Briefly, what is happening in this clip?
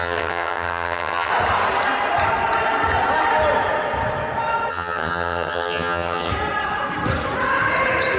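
Basketball bouncing on the court in a large, echoing hall, many dull thumps through the whole stretch, under voices calling out during play.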